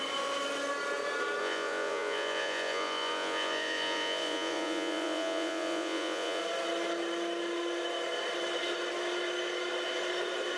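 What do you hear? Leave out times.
Ohmi Railway Moha 224 electric railcar heard from inside the car, its motors and gears whining in steady tones under the running noise.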